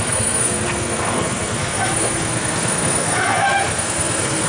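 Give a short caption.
Heavy diesel truck hauling a loaded lowbed trailer, its engine running at low speed over a rough dirt road, heard close behind it as a steady low rumble.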